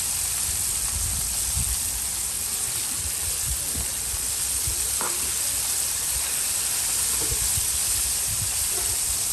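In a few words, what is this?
frying fish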